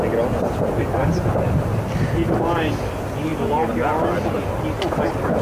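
Indistinct voices talking over a low outdoor rumble, with one short click near the end.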